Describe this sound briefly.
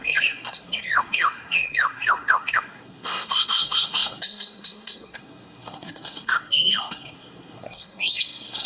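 Bird-of-paradise calls in a dense, overlapping chorus: quick downward-slurred whistles and harsh squawks.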